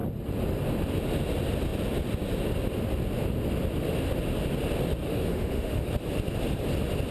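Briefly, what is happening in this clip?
Wind rushing over the camera microphone on a fast downhill ride, a loud, steady rumbling noise heavy in the low end, with a few brief dips.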